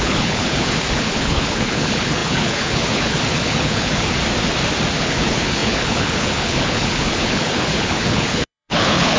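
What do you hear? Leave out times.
Steady rushing of falling water from a waterfall.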